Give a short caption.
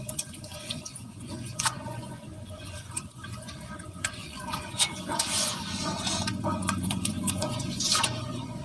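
Hands squishing and sloshing watery cement slurry in a basin: irregular wet splashes and squelches as lumps are squeezed and dropped back into the liquid.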